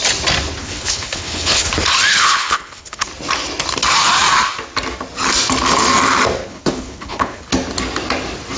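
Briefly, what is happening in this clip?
Mallet blows knocking glued shelves down into their dadoes in a cabinet side: a long series of irregularly spaced sharp knocks.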